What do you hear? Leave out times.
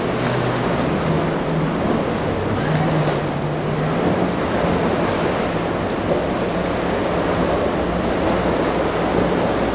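Outboard motor of a small center-console boat running steadily through choppy inlet water, its hum under the rush of breaking waves and wind on the microphone.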